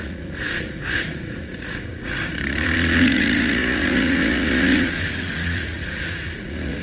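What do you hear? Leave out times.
Off-road dirt bike engine revving up and down over and over as the throttle is worked, with scattered knocks and rattles.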